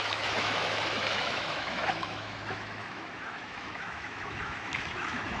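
Small waves washing and trickling over a pebble shore, a steady rush of surf, with one brief knock near the start.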